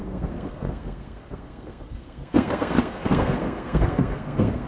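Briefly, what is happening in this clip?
Thunderstorm: thunder rumbling over steady rain.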